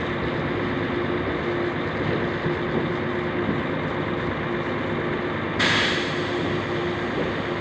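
High-pressure water spray hissing against a concrete mixer truck's drum over a steady engine drone with a constant tone; about six seconds in the spray hiss suddenly grows louder and brighter.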